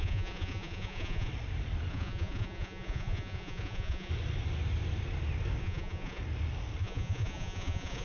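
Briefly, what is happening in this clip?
State Railway of Thailand train's diesel engine idling: a steady low rumble.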